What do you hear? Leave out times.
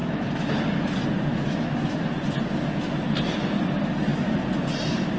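Steady low rumble of ice arena background noise, with a few faint clicks.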